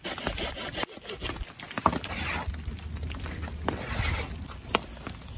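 Dry straw kindling catching and burning, with scattered sharp crackles and snaps over a low rumble.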